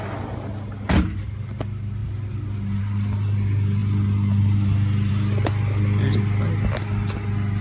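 A motor running steadily with a low hum that grows a little louder partway through, with one sharp knock about a second in.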